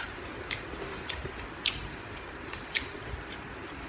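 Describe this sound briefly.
A person chewing crunchy food with the mouth closed.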